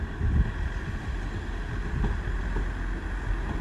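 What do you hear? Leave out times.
Double-headed steam locomotives, Royal Scot 46100 and Britannia 70000, running slowly in toward the platform.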